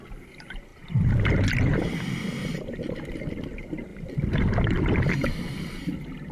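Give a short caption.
Scuba diver breathing through a regulator underwater.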